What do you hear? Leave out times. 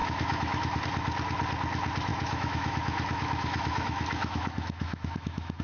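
Single-cylinder four-stroke engine of an SSR Razkull 125 running at idle with a rapid, even exhaust beat, as its Mikuni carburettor's air screw is turned a full turn in, richening the mixture into the tens:1 air-fuel ratio and cutting power.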